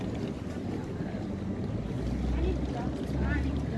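Outdoor pedestrian-street ambience with indistinct voices of passers-by. Wind buffets the microphone from about two seconds in until just before the end.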